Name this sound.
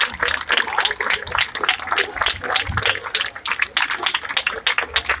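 applause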